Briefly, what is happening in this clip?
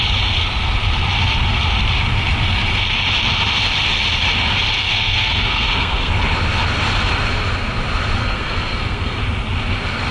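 Airflow of paraglider flight rushing over the camera microphone: a steady low wind rumble.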